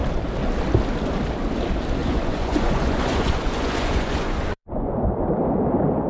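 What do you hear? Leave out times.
Whitewater rapids rushing and splashing close to the microphone, loud and steady.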